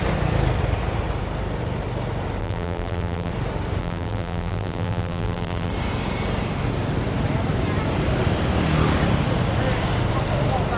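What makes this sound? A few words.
street traffic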